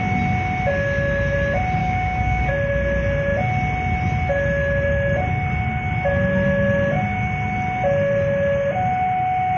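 Railway level-crossing warning alarm sounding its two-tone signal, a higher and a lower note swapping about every second without a break, warning that a train is coming. A steady low rumble runs underneath.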